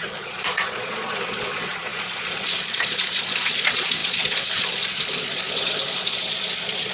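Flour-coated chicken pieces deep-frying in hot oil in a wok: a crackling sizzle that grows louder about two and a half seconds in and then holds steady. Two sharp clicks just after half a second in.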